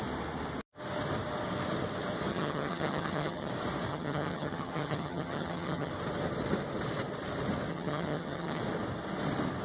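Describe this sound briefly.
Steady road and engine noise inside a moving car's cabin at highway speed: tyre rumble on worn asphalt with a faint engine hum.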